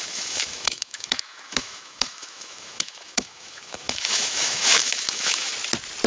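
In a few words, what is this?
hatchet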